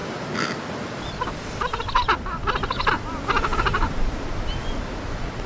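King penguins calling: a few short, rapidly pulsed trumpeting calls about one and a half to three and a half seconds in, over a steady background hiss.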